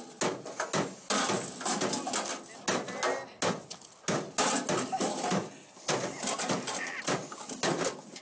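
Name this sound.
hammer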